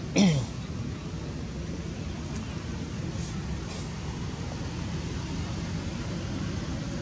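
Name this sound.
voice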